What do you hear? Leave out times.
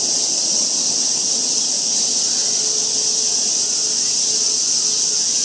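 Steady, high-pitched summer insect chorus.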